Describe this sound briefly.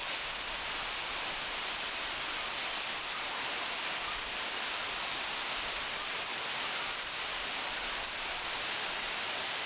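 Waterfall: water pouring down and splashing onto rocks in a steady, unbroken rush.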